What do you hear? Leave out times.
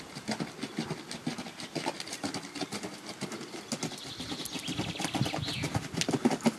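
Rapid hoofbeats of a ridden Icelandic horse on a dirt track.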